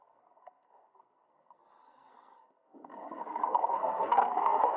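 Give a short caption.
Scuba diver breathing on a regulator.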